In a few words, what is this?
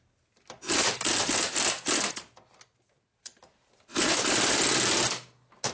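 impact tool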